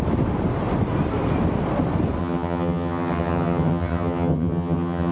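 Steady rushing background noise of a busy gymnastics hall, even throughout with no clear impacts or voices standing out.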